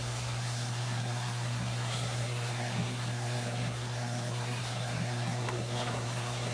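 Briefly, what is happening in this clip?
Heavy-equipment engine running steadily at a constant pitch.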